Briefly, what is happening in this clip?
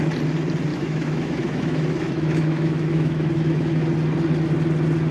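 Rattan sizing machine running, its motor-driven rollers spinning with a steady, even hum.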